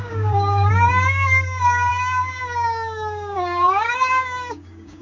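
Domestic cat giving one long, drawn-out yowl that wavers in pitch, dips low and rises again near the end, then cuts off suddenly.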